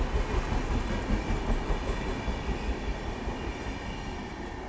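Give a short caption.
Express train's coaches passing at speed, with steady wheel-and-rail noise.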